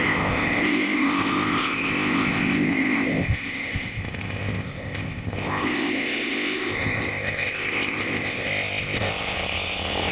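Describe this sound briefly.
Motocross bike's engine under hard riding, revving up and falling back over and over as the throttle is worked and gears change through the corners.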